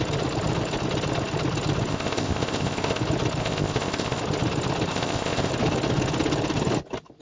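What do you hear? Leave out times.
Embroidery machine running steadily as it sews a satin stitch.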